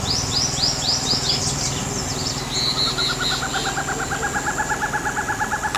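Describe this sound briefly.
Forest owlet calling.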